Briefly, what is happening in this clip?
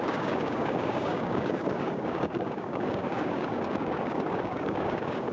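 Wind blowing across the microphone, mixed with small waves breaking and washing up the sand.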